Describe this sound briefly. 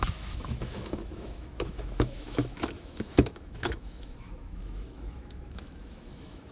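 Plastic dolls and toys clattering as hands rummage through a bin of them and pull out a tangled bundle: irregular sharp knocks and rattles throughout.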